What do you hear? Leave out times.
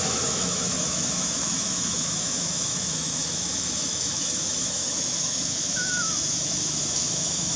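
Steady droning outdoor background noise.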